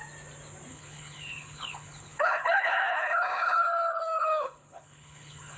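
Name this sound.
rooster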